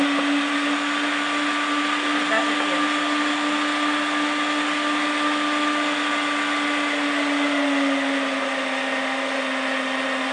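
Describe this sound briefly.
Electric meat grinder running steadily, grinding garlic and hot peppers; its motor holds one steady hum that wavers slightly in pitch as the load changes.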